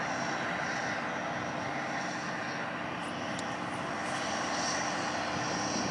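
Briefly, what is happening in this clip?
Steady drone of farm machinery engines running close by, with a few faint, brief scrapes as a plastic push-out rod slides the silage core through the metal sampling probe.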